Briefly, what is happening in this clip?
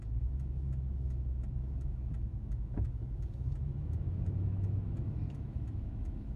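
Car engine and road noise heard from inside the cabin: a low steady hum while idling.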